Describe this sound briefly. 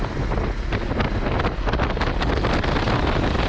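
Wind buffeting the microphone in uneven gusts over the steady rumble of a moving car on the road.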